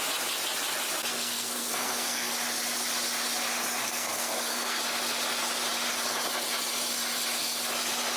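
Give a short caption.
Pet grooming dryer blowing onto a freshly bathed dog in a crate.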